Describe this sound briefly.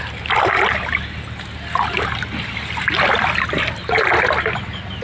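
Shallow pond water splashing and sloshing as a man wades through it and lays out a gill net, in irregular bursts.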